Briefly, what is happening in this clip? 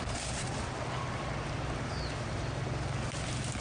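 Footsteps and rustling brush as people walk barefoot along a dirt path through undergrowth, over a steady outdoor hiss.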